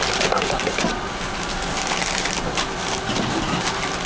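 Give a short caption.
Many small clicks and knocks of hands-on work at a food stall, over a steady bed of background voices.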